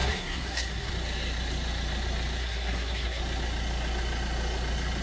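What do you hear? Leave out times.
Nissan Qashqai engine started with the key, heard from inside the cabin.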